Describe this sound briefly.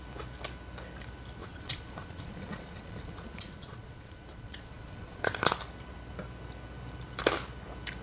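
Person chewing a hand-eaten meal of rice and greens, with lip smacks and sharp wet mouth clicks at irregular intervals.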